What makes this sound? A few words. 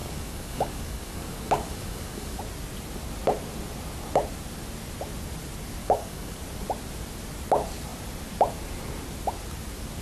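mouth sounds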